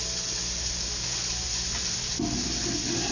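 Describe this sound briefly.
Shallots sizzling steadily as they fry in olive oil in a large pan, with a few sharp knocks of a utensil stirring them.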